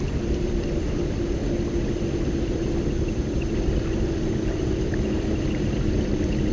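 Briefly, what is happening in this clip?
Steady low hum and water noise around a kayak sitting on the water.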